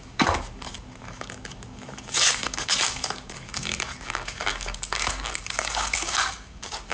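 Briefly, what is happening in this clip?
Packaging being opened by hand.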